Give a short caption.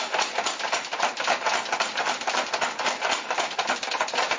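Mechanical power hammer pounding a red-hot iron bar held in tongs.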